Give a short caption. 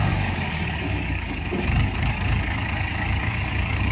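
Diesel engine of a hydra pick-and-carry crane running steadily as it hoists a dump-truck tipper body.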